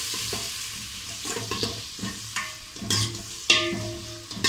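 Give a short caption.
Sliced onions sizzling in oil in a steel pot, stirred with a steel ladle that scrapes and clinks against the pot at irregular moments, some clinks ringing briefly. The onions are being fried to a light brown.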